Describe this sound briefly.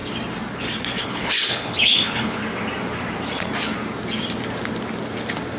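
Pet parakeet chirping in short high calls.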